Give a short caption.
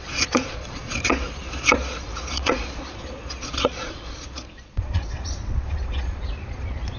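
Kitchen knife slicing red peppers on a wooden cutting board.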